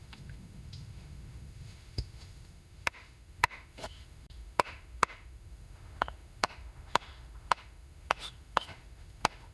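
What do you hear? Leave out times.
Cleaver chopping the claw tips off raw chicken feet on a wooden tree-stump block.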